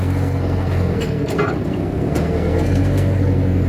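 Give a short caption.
Forklift engine running and revving up and down as it carries a loaded pallet.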